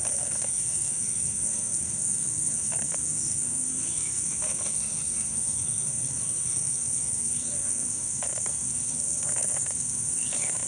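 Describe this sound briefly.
Steady high-pitched insect chorus.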